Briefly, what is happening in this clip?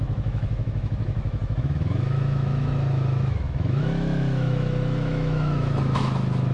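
Yamaha R25's 250cc parallel-twin engine running at low riding speed, its revs rising and falling several times with the throttle.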